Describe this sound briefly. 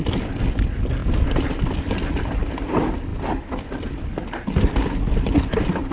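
Mountain bike descending a rocky dirt trail: tyres crunching over dirt and stones while the bike rattles with a constant run of small knocks, over a low rumble.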